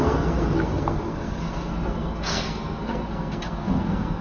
Tallinn, Kopli, Marati, trolly bus
trolly bus arrives and departs at marati station.